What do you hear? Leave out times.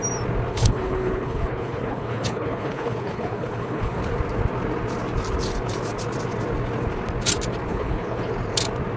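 Scattered light clicks and taps of wooden ice cream sticks being laid down and pressed together while glued, over a steady low background hum.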